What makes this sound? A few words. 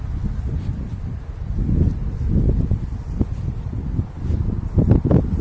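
wind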